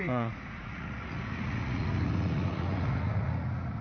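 A small pickup truck driving past on the road, its engine and tyre noise swelling to a peak midway and then fading as it goes by.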